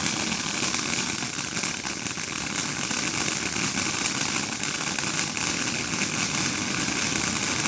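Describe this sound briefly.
Ground fountain firework spraying sparks with a steady, loud, rushing hiss.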